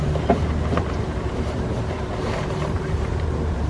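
A steady low rumble, with a few sharp crunches in the first second as goats bite into apple.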